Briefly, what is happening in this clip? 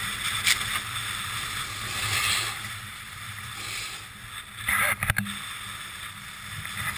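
Wind rushing over a GoPro action camera's microphone while riding downhill at speed, with the scrape of edges carving packed snow swelling and fading through the turns. A few sharp knocks stand out now and then.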